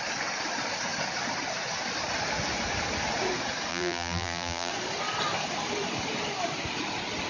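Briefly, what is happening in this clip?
Waterfall: water pouring over a rock ledge and splashing into the pool below, a steady rushing hiss.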